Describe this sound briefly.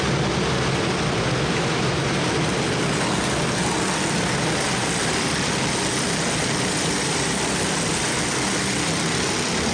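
Engines of several small junior-class race cars running together as they lap an indoor dirt oval: a steady, continuous drone of overlapping engine notes.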